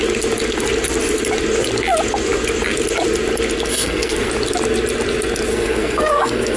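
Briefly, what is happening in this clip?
Shih Tzu puppies lapping and smacking at mushy food in a bowl, a run of small wet clicks.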